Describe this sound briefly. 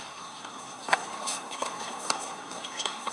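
Doubles tennis rally on a hard court: sharp, separate pops of racquets striking the ball.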